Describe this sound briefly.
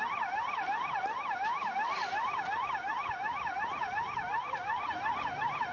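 Emergency vehicle siren in a fast yelp.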